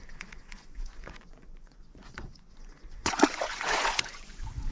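Water sloshing and splashing around a small fishing boat, with light clicks and knocks from the fishing gear. About three seconds in a noisy rush lasts about a second, and a louder low thump comes near the end.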